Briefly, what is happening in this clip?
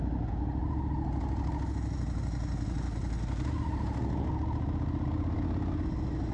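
Ducati Hypermotard motorcycle engine running loudly, its pitch rising and falling in slow sweeps several times as it gains and loses revs.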